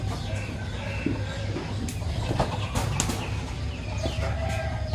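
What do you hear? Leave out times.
A rooster crowing in the morning.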